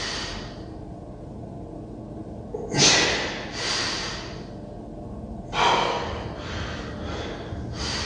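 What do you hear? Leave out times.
A man breathing hard while flexing through bodybuilding poses.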